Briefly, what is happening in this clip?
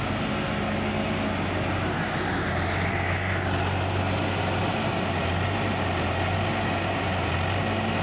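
Kaiser S2 spider excavator's diesel engine running steadily under load while its hydraulics work the boom and swing the upper body.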